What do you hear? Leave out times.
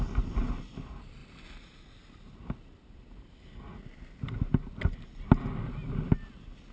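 Snowboard scraping over snow in two stretches.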